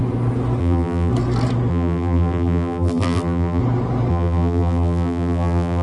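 Steady low machine hum of store appliances, with a few light clicks about one and a half and three seconds in.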